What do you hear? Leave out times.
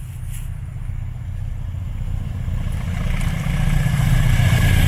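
Diesel locomotive hauling coaches approaching.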